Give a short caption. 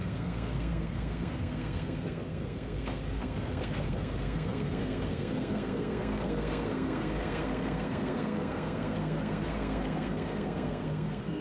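Narrow-gauge Appenzeller Bahnen rack-and-adhesion train climbing the steep rack section on a tight curve, its wheels and running gear rumbling steadily as the motor car and coaches pass close by.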